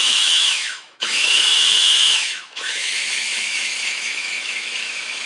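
Food processor pulsed in three runs, its motor whining and then dropping in pitch as it spins down after each short burst; the third run is longer and a little quieter. It is blending butter with chives and lemon juice into herb butter.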